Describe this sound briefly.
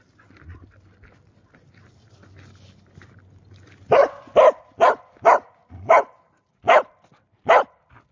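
A dog barking.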